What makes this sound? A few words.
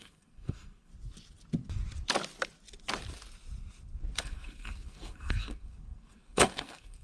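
branches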